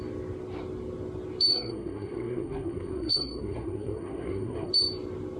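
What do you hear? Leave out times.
Babyliss Lasting Waves automatic hair curler beeping while it heats a section of hair.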